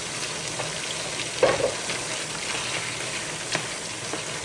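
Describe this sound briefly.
Chicken pieces sizzling in a frying pan while a plastic spatula stirs and scrapes through them, with sharp knocks of the spatula against the pan now and then.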